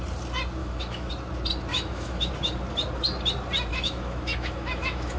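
Small birds chirping repeatedly in short, high, irregular chirps over a steady low hum.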